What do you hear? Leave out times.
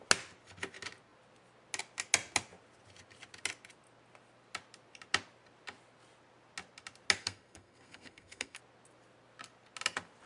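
Irregular light clicks and taps of hands handling the plastic and metal parts of an opened HP Stream 13 laptop during disassembly, coming in clusters with short pauses between.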